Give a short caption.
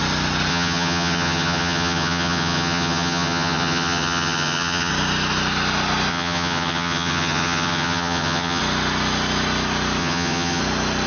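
Dry-ice blasting lance firing a continuous jet against a boat's hull: a steady loud hiss over the even hum of the blasting machine.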